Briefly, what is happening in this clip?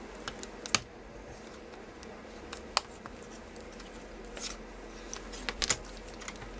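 Irregular small clicks and snaps as a tool works around the edge of a Wiko View 2 smartphone's back cover and its clips are pried loose, with a steady low hum underneath.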